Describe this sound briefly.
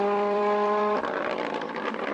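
Turbocharged four-cylinder R5 rally cars, a Ford Fiesta R5 and a Škoda Fabia R5 among them, accelerating hard past one after another.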